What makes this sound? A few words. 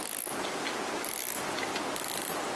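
fishing reel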